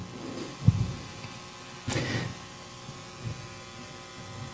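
A pause in a talk through the hall's sound system: a faint steady hum, with a soft low thump about a second in and a short, faint rustle about two seconds in.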